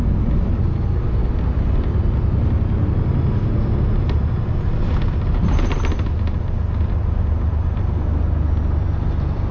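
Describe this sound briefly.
Steady low engine and road rumble heard from inside a moving city bus.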